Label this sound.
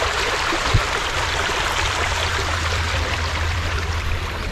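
river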